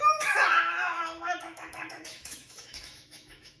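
A woman's drawn-out laughing cry in the first second and a half, followed by softer laughter.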